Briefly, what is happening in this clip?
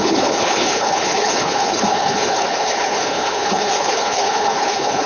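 Water running steadily.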